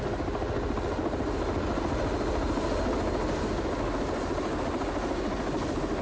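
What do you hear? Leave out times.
Sikorsky SH-3 Sea King helicopter hovering low, its rotors and turbine engines running loud and steady, with a thin high whine above the rotor noise.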